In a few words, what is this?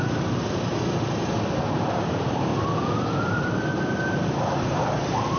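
siren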